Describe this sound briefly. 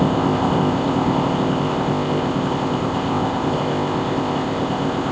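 Steady roar of jet engines and rushing air heard inside an airliner cabin during the climb after takeoff.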